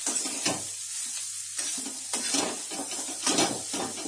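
A metal spatula stirring and scraping mashed potato around a hot metal kadhai in repeated strokes, over the steady sizzle of the potato and spices frying in oil.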